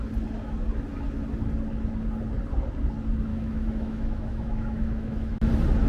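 City street ambience: a steady low rumble with a constant drone running through it. About five and a half seconds in it cuts abruptly and comes back as a louder, fuller rumble.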